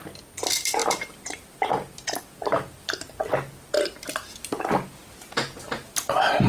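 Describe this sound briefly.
Close-miked mouth sounds of eating and drinking: gulps and lip smacks.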